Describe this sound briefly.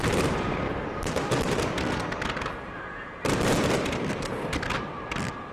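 Fireworks display: aerial shells bursting in quick succession, with a dense run of bangs and crackling.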